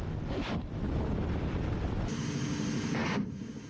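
Ka-52 attack helicopter heard from on board: its rotors and engines make a loud, dense rush with a rapid rotor beat and wind noise on the microphone. The sound changes abruptly a little over halfway through and drops slightly soon after.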